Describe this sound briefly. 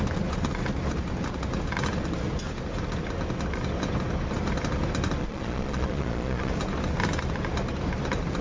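Steady rumble of a vehicle driving over a rough, potholed gravel road, heard from inside the vehicle, with a few brief rattles from the bumpy surface.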